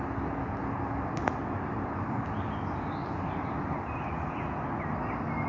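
Steady outdoor background rumble with a faint low hum, a few faint short bird chirps, and a single sharp click about one and a half seconds in.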